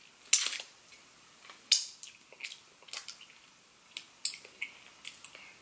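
Wet smacking clicks of fingers being licked and sucked clean of sticky cinnamon roll icing, about ten sharp smacks at uneven intervals.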